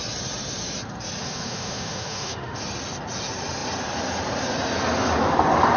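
Aerosol cleaner spray can hissing in long bursts, with three brief breaks. Near the end the spraying stops and a louder rushing noise swells and fades.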